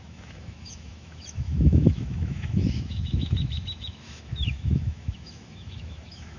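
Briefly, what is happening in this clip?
Birds chirping and calling.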